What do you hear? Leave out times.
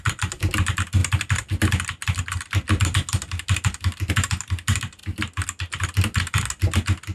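Typing on a Koodo Gecko X 60% mechanical keyboard with Autumn Red linear switches: a fast, steady patter of keystrokes.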